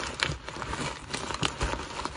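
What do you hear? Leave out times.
Black poly bubble mailer being torn open and crinkled by hand: irregular tearing and crinkling of plastic.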